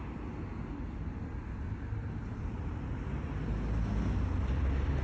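Steady low rumble of road traffic, growing louder in the second half.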